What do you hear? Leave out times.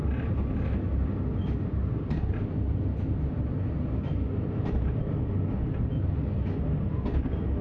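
MÁV Bzmot two-axle diesel railcar running along the line, heard from an open window: a steady drone of engine and wheels on rail, with scattered sharp clicks of the wheels over the track.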